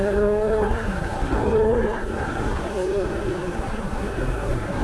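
A sport motorcycle's engine revving high under way, with a whining pitch. The pitch climbs, jumps higher about one and a half seconds in, then falls slowly as the throttle eases, over low rumbling wind and road noise.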